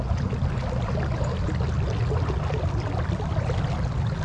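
River current flowing steadily over a shallow, rippled run.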